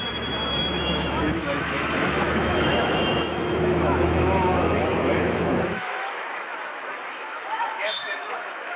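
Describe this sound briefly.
Road traffic beside an open ground.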